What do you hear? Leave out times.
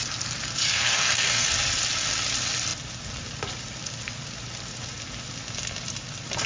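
Battered chicken pieces frying in a pan of shallow oil: a dense, steady sizzle that rises and falls in level several times as pieces are added and turned.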